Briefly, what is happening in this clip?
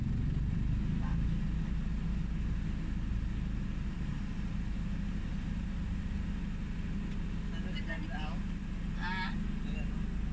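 Steady low rumble of a vehicle's engine and road noise heard from inside the cabin while driving slowly through city traffic.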